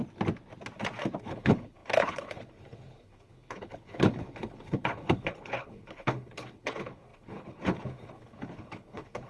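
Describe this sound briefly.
Hands working a plastic dash control panel.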